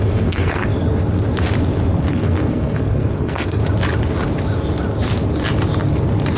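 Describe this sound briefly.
Steady high-pitched chorus of insects, crickets among them, with scattered clicks and rustles from garden plants being handled and footsteps among them.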